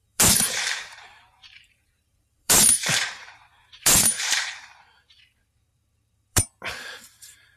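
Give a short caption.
Three rifle shots from a Savage MSR 10 semi-automatic in 6.5 Creedmoor, each with a short ringing tail.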